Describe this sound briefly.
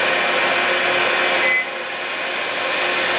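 Swiss-type CNC lathe cutting brass bar stock under flooding oil coolant: a loud, steady machining noise with a constant whine.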